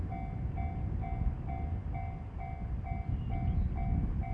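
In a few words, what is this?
crossing alarm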